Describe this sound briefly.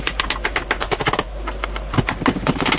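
Knife cutting a chicken pie in a metal roasting tin, the blade knocking and scraping against the tin in quick irregular clicks. Later a fork scrapes and taps on a plate.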